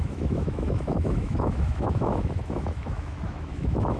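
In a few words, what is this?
wind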